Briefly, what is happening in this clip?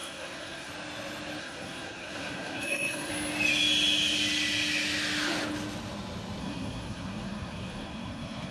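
Coil slitting line running as circular slitter knives cut steel coil into strips and the recoiler winds them up: a steady machine hum with a motor whine.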